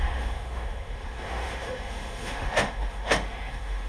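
Two sharp cracks about half a second apart from airsoft gunfire, over a steady rumble of wind on the microphone.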